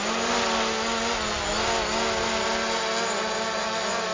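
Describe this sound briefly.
Small quadcopter drone's propellers whining steadily as it hovers and lowers in to land.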